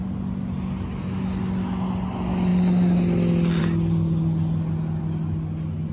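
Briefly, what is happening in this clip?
An engine running steadily.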